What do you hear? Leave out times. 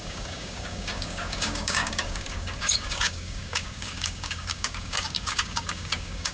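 Thin bamboo strips clicking, rattling and scraping against a woven bamboo basket as it is laced by hand: many light, irregular clicks over a steady low hum.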